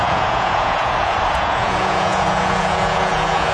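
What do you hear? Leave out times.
Hockey arena crowd cheering steadily as the home team's playoff win ends.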